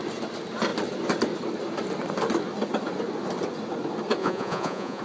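Small open passenger cars of a ride-on train rolling along: a steady running noise with irregular clicks and knocks from the cars.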